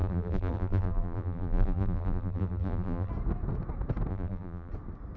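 A car driving along a road: heavy low rumble of road and wind noise, with wind buffeting and crackling on the microphone. It grows quieter toward the end.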